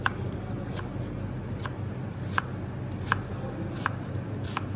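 Kitchen knife slicing a peeled apple on a plastic cutting board: a sharp knock each time the blade meets the board, about one stroke every three-quarters of a second.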